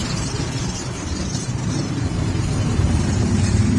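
Many motorcycle engines running as a large group of bikes rides past, a steady low engine sound that grows louder near the end.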